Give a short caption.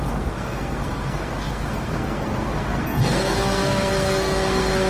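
Steady low hum of motor traffic.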